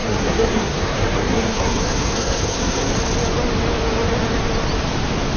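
A flying insect buzzing close by, a steady, slightly wavering hum that stops about four and a half seconds in. A high insect chirring joins briefly in the middle, over a steady hiss.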